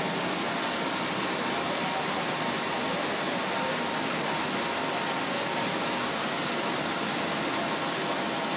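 Index ABC CNC turning lathe running: a steady, even rushing machine noise, with coolant washing inside the enclosure.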